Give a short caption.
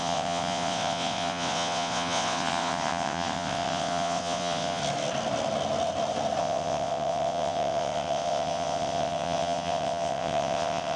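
Alvis Striker tracked armoured vehicle driving, its engine and running gear making a steady sound with a constant whine.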